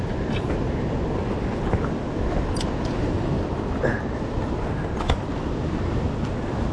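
Wind rumbling on the microphone over surf washing against the rock shelf, with a few faint clicks of handling.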